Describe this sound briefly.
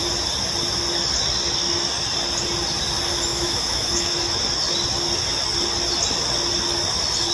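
Steady chorus of crickets chirping in a fast even pulse.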